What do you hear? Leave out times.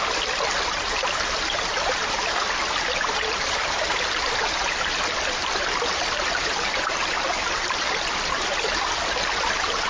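Flowing water rushing steadily, with small splashes scattered through it.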